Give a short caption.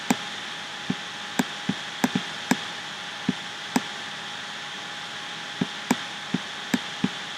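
A stylus taps on a tablet screen during handwriting: about twenty short, faint clicks in irregular runs with brief pauses, over a steady low hiss.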